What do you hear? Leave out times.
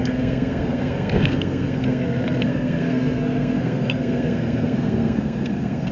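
A car heard from inside the cabin, quietly idling while stopped.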